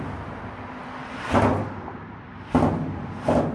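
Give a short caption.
Cars and trucks crossing a bridge deck expansion joint, heard from beneath the deck.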